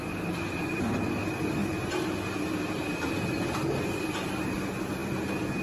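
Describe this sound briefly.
A 40-bottle-per-minute soft drink bottling line running: the rotary rinser-filler-capper and bottle conveyor give a steady mechanical hum with a thin high whine.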